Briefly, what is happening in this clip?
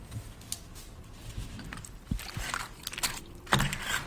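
Hands moving sugar-steeped wild pear slices in their syrup.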